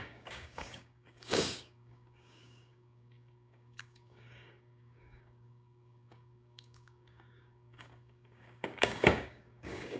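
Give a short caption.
Model train packaging being handled: clear plastic display cases and a cardboard box rustle, scrape and clack.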